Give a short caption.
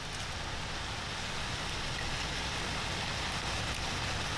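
Shrimp, onions and eggs frying in a pan: a steady sizzle with a few small pops.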